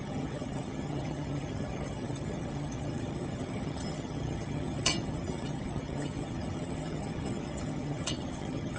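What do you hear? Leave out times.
Breaded sweet potato rolls frying in oil in a pan, a steady sizzle over a low hum, with several sharp clinks of utensils against the pan and bowls.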